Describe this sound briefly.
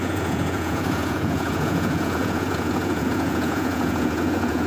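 Rice combine harvester running steadily as it cuts a standing rice crop, a constant even engine hum.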